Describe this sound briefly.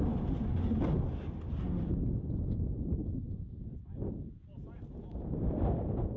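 Steel 20-foot shipping container being dragged off the back of a flatbed trailer by a truck-pulled strap: metal scraping and knocking, a short squeal, and heavy thuds as its rear end tips down onto the ground, over a loud low rumble.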